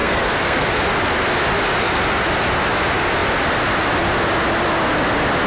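Steady rushing noise of air streaming past an RC jet in flight, mixed with its Swiwin SW60 turbine running, picked up by a camera mounted on the airframe. The noise stays even throughout, with no distinct whine standing out.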